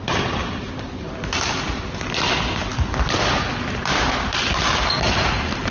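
Badminton rackets striking a shuttlecock during a doubles rally: a string of sharp hits, roughly one every half second to a second, echoing in a large sports hall.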